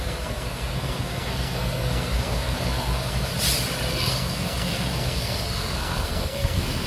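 Heavy diesel engine of earth-moving machinery running steadily, with a short hiss about three and a half seconds in.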